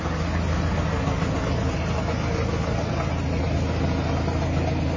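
An engine idling: a steady low hum that holds level throughout, with no distinct events over it.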